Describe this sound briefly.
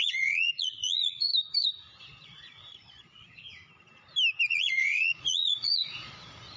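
Oriental magpie-robin (kacer) singing.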